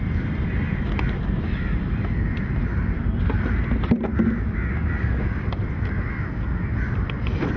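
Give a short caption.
A dense, continuous chorus of many birds calling over one another.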